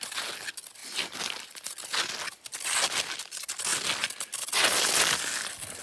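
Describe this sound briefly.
A person walking in snow.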